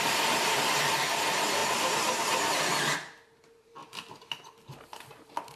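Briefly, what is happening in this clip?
Cordless drill spinning a hole saw through drywall.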